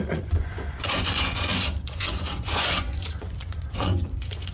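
Four short rustling, scraping handling noises at a metal ceiling return-air filter grille, over a steady low hum.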